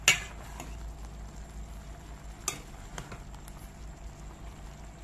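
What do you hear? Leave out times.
A metal spoon stirring chopped mixed vegetables in a metal cooking pot, with a few sharp clinks of the spoon against the pot spread through the stirring.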